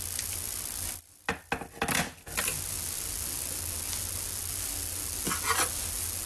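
A few light knocks and clicks of handling over a steady low hum: one cluster about a second in, the loudest knock near the middle of it, and a second, softer cluster of clicks near the end.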